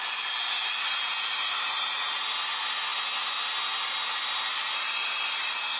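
Electric heat gun blowing steadily, a even whoosh of air with a faint low motor hum, as it shrinks heat-shrink tubing over crimped wire connectors.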